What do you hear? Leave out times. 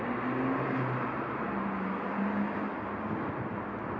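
Freight train hauled by a JR Freight EF210 electric locomotive rolling through the yard.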